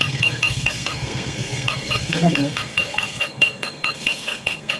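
Quick, light metal-on-metal taps, about four a second with a short pause about a second in. A steel rod is gently driving a part into its seat on an electric water pump motor's shaft.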